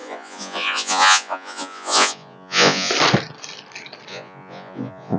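Packaging crinkling and rustling as a cardboard shoebox is pulled out and handled, in a run of irregular bursts that are loudest between a half and two seconds in.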